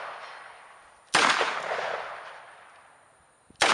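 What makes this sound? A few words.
revolver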